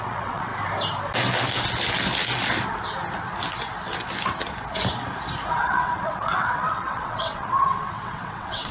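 Serrated bread knife sawing through the crust of a homemade baguette, a burst of quick rasping, crackling strokes about a second in, then a couple of light knocks on the wooden board. Birds chirp throughout.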